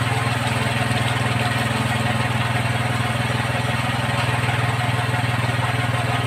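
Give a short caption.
Honda CD70 motorcycle's single-cylinder four-stroke engine running steadily in third gear, its rear wheel spinning a small centrifugal water pump, with the pump's water jet splashing onto the ground.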